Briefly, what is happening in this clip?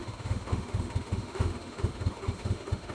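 Diesel truck engines chugging at low speed as loaded oil-palm fruit trucks crawl through mud.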